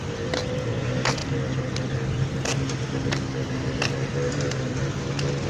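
An engine running steadily with a low, even hum, with light clicks or taps scattered through it every second or so.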